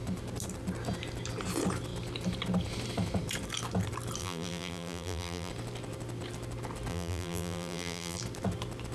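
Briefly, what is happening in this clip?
Close-miked eating of boiled crab meat: chewing and wet mouth sounds, with many short, sharp clicks and crackles scattered irregularly throughout. A faint steady low hum sits underneath.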